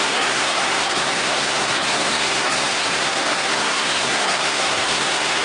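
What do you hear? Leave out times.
Heavy rain pouring down steadily: a dense, even hiss of falling water, with faint ticks of single drops here and there.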